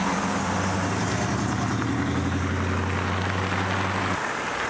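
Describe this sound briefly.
Road traffic: cars and tow vehicles driving past one after another, engines running, with sudden changes where the sound cuts between passes.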